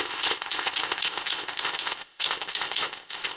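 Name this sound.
typewriter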